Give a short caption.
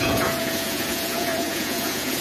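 Steady airliner cabin noise.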